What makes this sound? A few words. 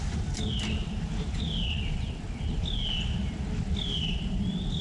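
bird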